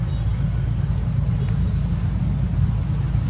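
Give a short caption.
A bird calling repeatedly in the background.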